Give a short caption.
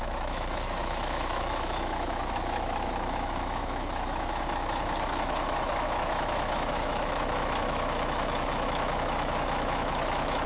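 2006 Caterpillar C15 inline-six diesel engine idling steadily.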